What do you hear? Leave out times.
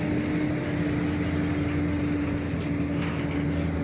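A heavy diesel engine running steadily nearby: a loud, constant drone with a steady hum that does not rise or fall.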